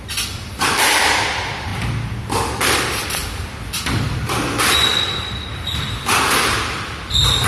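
A squash rally: the ball is struck by rackets and smacks off the court walls about once a second, each hit echoing in the enclosed court, with sneakers squeaking twice on the wooden floor in the second half.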